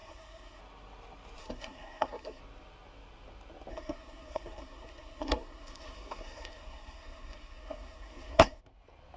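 Plastic side fairing panel of a Yamaha Tracer 700 being handled and pressed onto its mounting clips: scattered light plastic clicks and knocks, with one loud sharp snap a little before the end.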